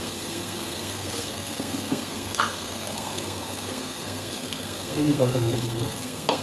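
Capsicum and onion frying in a kadai: a steady sizzling hiss, with a sharp click about two and a half seconds in and another near the end.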